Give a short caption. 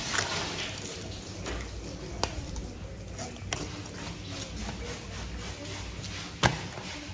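Knife work while filleting sea bream: scattered sharp taps and knocks of the blade and fish on the cutting board.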